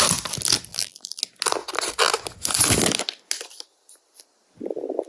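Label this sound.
foil wrapper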